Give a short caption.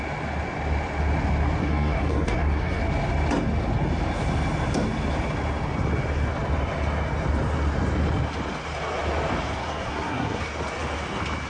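Heavy diesel engine running steadily with a deep rumble, a faint steady high whine above it, and a few sharp metallic clanks.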